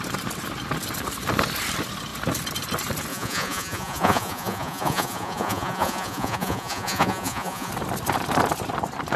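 Wind and road noise riding in the open bed of a moving pickup truck, with irregular knocks and rattles about every second.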